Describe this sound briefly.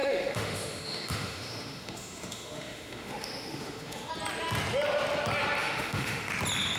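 Basketball game in a gym: a basketball bouncing on the hardwood court over players' footsteps and indistinct shouting voices, echoing in the large hall.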